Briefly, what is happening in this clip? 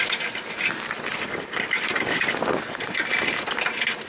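Irregular light clicks, taps and small rattles of hands handling parts around a car door hinge and its newly fitted hinge spring.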